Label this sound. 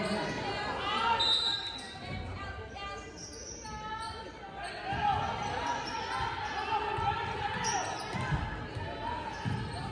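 basketball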